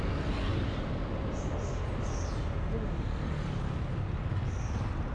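Motorcycle engine running as the bike rolls slowly along the road shoulder, with a steady low rumble.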